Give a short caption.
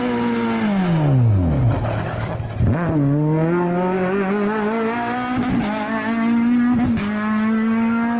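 Naturally aspirated four-cylinder F2000 rally car engine at full throttle on a tarmac stage, held high in the revs with gear changes.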